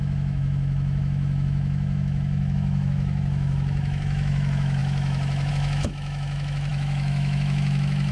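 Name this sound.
car engine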